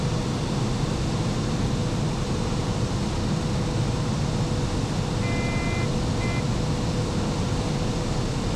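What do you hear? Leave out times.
Machine room of the E94 088 electric locomotive under way: an even rushing noise of running machinery with a steady hum underneath.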